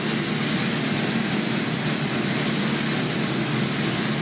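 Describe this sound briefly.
Single-engine light aircraft's piston engine and propeller running steadily, heard from inside the cockpit as a loud, even drone.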